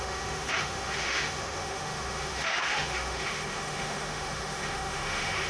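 Steady low electrical hum with a few short, faint rustling or clattering noises, the loudest about halfway through.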